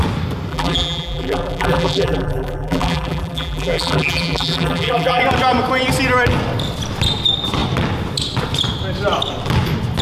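A basketball dribbled on a hardwood gym floor, with repeated bounces ringing in a large indoor hall. Short high squeaks are heard now and then, and players' voices come in about halfway through.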